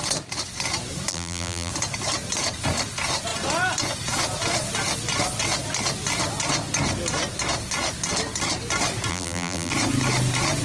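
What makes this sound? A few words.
wok stirring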